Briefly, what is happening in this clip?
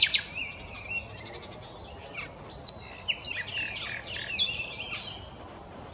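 Common nightingale singing loud, varied phrases with pauses between them.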